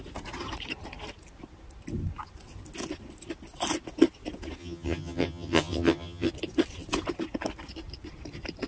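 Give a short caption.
Chewing of breaded fried chicken pieces coated in cheese sauce: a steady run of small crisp crunches and clicks as the crust is bitten and chewed.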